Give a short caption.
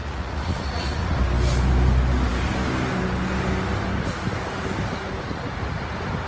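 Heavy diesel truck engine running steadily with a low hum.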